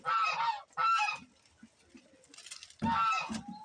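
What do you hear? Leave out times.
Farmyard fowl calling repeatedly, in quick runs of one to four calls with short pauses between.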